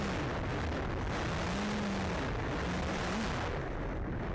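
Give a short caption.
A foam-board RC airplane's electric motor and propeller humming, heard through the onboard camera's microphone under heavy wind rush.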